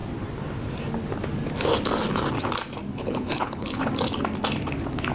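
A person eating sauce-coated jjajang instant noodles close to the microphone: a short noisy slurp about two seconds in, then chewing with many quick wet clicks.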